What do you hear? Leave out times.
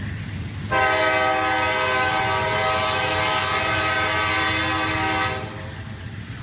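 Diesel locomotives of a CSX freight train pass with a deep engine rumble while the lead unit's air horn sounds three blasts, long, short, long, for a grade crossing.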